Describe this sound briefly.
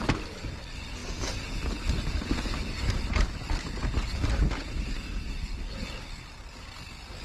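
Mountain bike rolling fast down a dirt trail, tyres running over loose dirt and dry leaves, with frequent knocks and rattles from the bike over bumps and a low rumble throughout.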